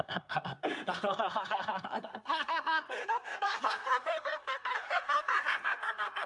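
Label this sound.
laughter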